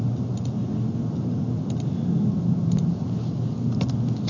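Computer mouse clicking: about five sharp clicks spaced out, over a faint steady hum.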